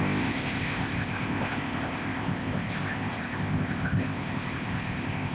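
Street traffic: motorcycles and cars driving past, a steady mix of engine hum and tyre noise. A van passes close near the end.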